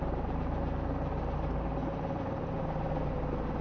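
A boat's motor running steadily while the boat moves along, a constant low rumble with a steady higher tone over it.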